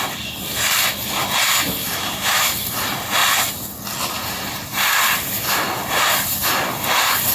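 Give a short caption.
Hands crushing dry packed sand chunks into loose sand: gritty crunching and crumbling, with the grains pouring and hissing out of the hands.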